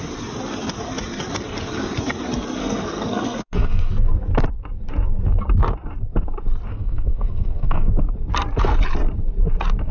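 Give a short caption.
RC4WD TF2 Toyota Hilux scale crawler driving over loose gravel and rock, its tyres crunching and scraping.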